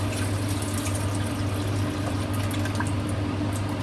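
Chicken adobo with potatoes simmering in a covered pan: soft bubbling and small spits and crackles under the glass lid, over a steady low hum.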